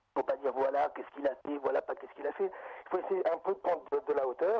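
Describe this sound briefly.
A person talking over a telephone line on a radio broadcast; the voice sounds thin and narrow.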